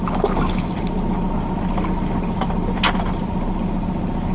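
Boat's outboard motor running with a steady low hum at trolling speed. A sharp click comes about half a second in, and a short sharp noise about three seconds in.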